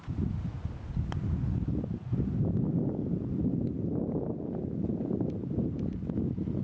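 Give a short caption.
Wind buffeting the microphone.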